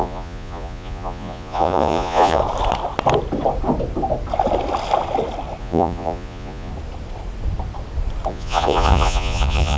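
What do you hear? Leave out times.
Fly line being worked by hand during the fight with a big snook.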